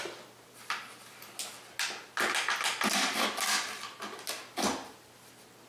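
Foil peel-off seal being torn from the top of a Pringles can: a few sharp clicks from handling the can, then a crackling rip lasting about a second and a half, then one more click.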